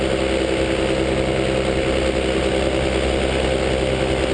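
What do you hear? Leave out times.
Paramotor engine running steadily in flight.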